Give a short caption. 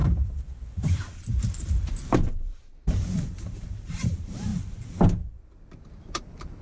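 Thumps, knocks and rustling of people getting into a parked car's front seats and pulling on seatbelts.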